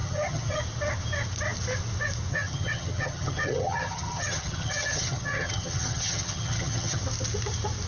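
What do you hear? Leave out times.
Lavender Old English Game bantam chickens clucking as they feed.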